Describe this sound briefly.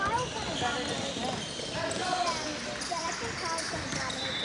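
Voices of players and spectators shouting in a gym during a basketball game, with a basketball bouncing on the court.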